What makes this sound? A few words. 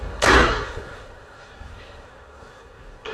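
sliding glass door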